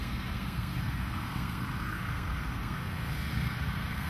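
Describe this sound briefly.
An engine running steadily, a low even rumble with no revving.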